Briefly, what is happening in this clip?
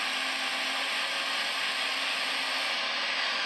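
Hydraulic pump and motors of a radio-controlled Liebherr 956 excavator model whining steadily as the machine works.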